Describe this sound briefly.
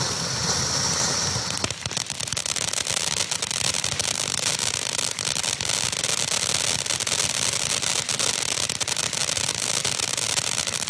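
Black Cat Big Cat firework fountain burning: a steady hiss of spraying sparks.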